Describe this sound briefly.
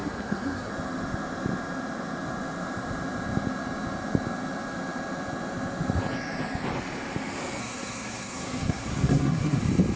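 Hand-held hot-air plastic welding gun running steadily with a steady high whine while it welds a vinyl flooring seam through a speed-weld nozzle.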